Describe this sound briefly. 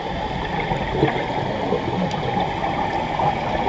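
Underwater recording from a scuba diver's camera.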